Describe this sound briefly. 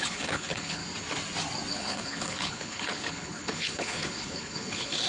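Insects buzzing steadily in two high tones, with irregular sharp clicks and knocks throughout.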